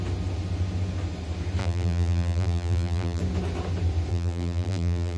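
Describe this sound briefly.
Steady low machine hum and rumble heard from the cab of a tower crane, with a few faint clicks.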